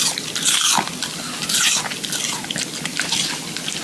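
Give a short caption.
A pet crunching and chewing a piece of apple.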